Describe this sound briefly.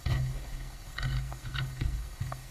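Scattered clicks and knocks recorded underwater over a low hum.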